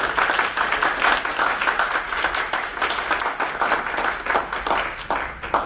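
Audience applauding, starting abruptly and dying away about five and a half seconds in.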